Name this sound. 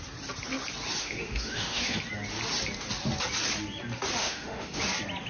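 broom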